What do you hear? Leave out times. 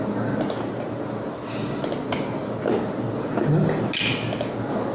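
A few faint clicks and taps from a laptop's keys and touchpad being worked, scattered over quiet room tone.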